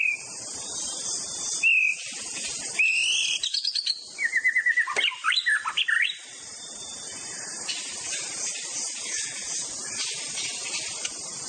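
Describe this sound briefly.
White-rumped shama (murai batu) singing in several separate phrases of clear whistles, rising series of notes, quick trills and sharp down-slurred notes, over a steady high hiss.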